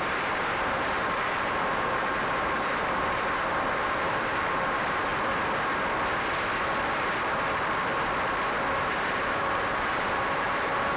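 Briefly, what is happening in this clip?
Electric motor and propeller of a Finwing Traveler RC plane in steady cruise, heard through its onboard camera: a steady whine with a few even tones over a loud rush of air.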